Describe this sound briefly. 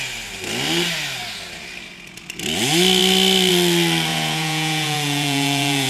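Two-stroke chainsaw cutting into the trunk of a lodgepole pine during felling. It starts suddenly, revs and falls back.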